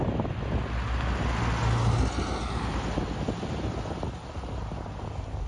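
1979 Volkswagen Beetle convertible's air-cooled 1.6-litre flat-four driving past, loudest about two seconds in as it passes, then fading as it pulls away.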